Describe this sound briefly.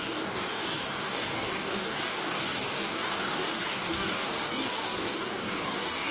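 Water gushing steadily from a tubewell's outlet pipe into a concrete tank, pouring over a bather's head and splashing into the pool.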